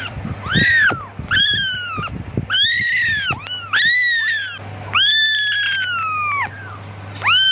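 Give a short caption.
Young kittens meowing over and over for their mother.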